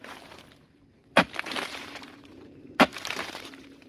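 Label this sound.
digging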